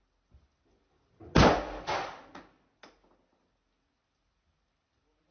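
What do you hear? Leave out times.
An AK-pattern WASR rifle with a KNS gas piston fires single shots at an unhurried pace.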